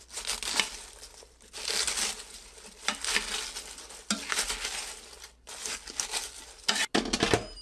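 Metal tongs tossing raw cabbage and onion pieces in a stainless steel pot: repeated crisp rustling strokes with scrapes against the metal. Near the end come a few sharp clicks as the pressure-cooker lid is set on.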